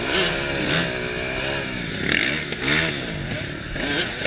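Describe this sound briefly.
KTM 250 EXC two-stroke dirt-bike engine revving up and down again and again in short blips while the bike is worked through piled tyres, with clattering knocks and scrapes. Other dirt bikes rev close by.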